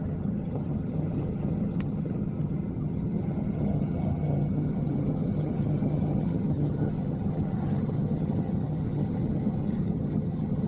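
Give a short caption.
Indian Scout motorcycle's V-twin engine running at a steady cruising speed, a constant drone that holds one pitch throughout.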